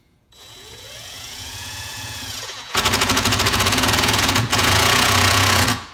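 Cordless DeWalt impact driver driving a screw through a loop plate into a snowmobile ski loop. The motor spins up with a rising whine, then about halfway through the impact mechanism kicks in with rapid hammering as the screw tightens, breaks off once for a moment, hammers again and stops suddenly.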